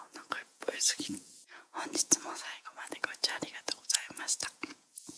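A woman whispering close to the microphone in short, broken phrases.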